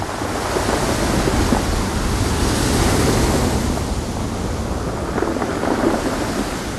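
Ocean surf: waves breaking and washing up a beach, swelling and easing, fading away near the end.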